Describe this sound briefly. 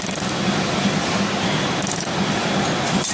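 Desktop pulsed laser welder firing bursts of rapid clicking pulses as it spot-welds stainless-steel channel-letter strips.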